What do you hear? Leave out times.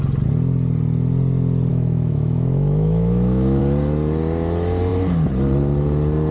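BMW R1200 GSA motorcycle's flat-twin boxer engine running under way, its note rising and falling with the throttle.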